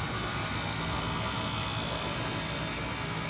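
Automatic microfiber towel length-sewing machine with overlock sewing heads running steadily, a continuous mechanical noise with a low hum under it.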